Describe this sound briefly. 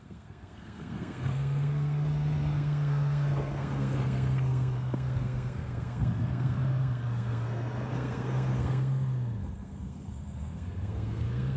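Mahindra Thar's engine revved hard and held at high revs while its wheels spin in soft soil, in two long pulls.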